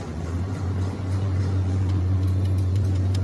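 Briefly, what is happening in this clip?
Hand ratchet wrench clicking in short, irregular strokes as bolts on a truck gearbox casing are worked loose, over a steady low hum.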